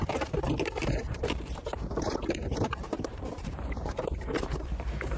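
Handling noise from a car interior: an irregular string of sharp plastic clicks and knocks as dashboard trim and wiring connectors are fitted back in place. One louder click comes near the end.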